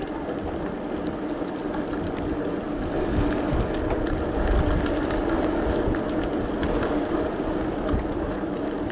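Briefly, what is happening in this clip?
Mountain bike rolling at speed, with steady tyre hum and wind rushing over the camera's microphone.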